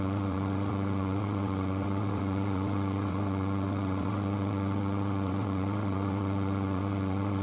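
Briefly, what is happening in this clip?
Honda-engined walk-behind lawn mower running steadily.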